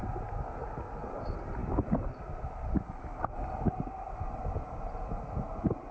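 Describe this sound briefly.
Lake water heard through a submerged action camera: a loud, muffled churning rumble with many clicks and knocks as the camera moves underwater.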